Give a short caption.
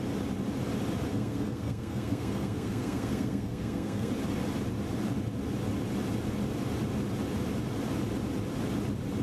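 Steady, loud rushing noise inside an airliner's cockpit on an instrument approach: the airflow over the nose and the engine noise, unchanging throughout.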